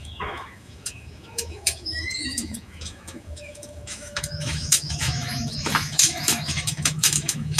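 Small birds chirping a few times. About halfway in, a run of sharp crackles and snaps starts from a twig fire in a clay chulha stove as twigs are fed in.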